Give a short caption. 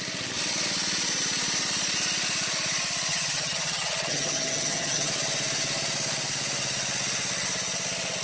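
Homemade mini motorcycle's Predator four-stroke small engine running under way, its speed rising and falling a few times, with the open drive chain between the engine and the dirt bike gearbox clattering very loudly over the engine note.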